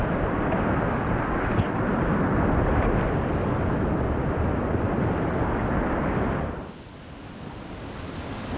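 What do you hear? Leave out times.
Whitewater rapids of a mountain river rushing loudly around a kayak.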